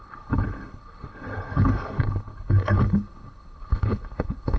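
Irregular splashing and sloshing of pool water, with sharp knocks and bumps close to the camera's microphone, loudest about three seconds in and again near the end.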